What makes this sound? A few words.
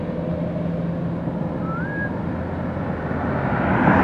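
vehicle engine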